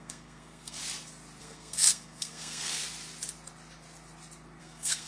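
Lace and cloth being handled, giving a few short rustles, the loudest about one and a half seconds in, over a steady low hum.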